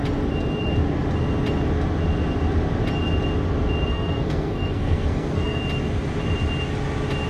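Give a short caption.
Busy city street traffic with heavy vehicles' engines running.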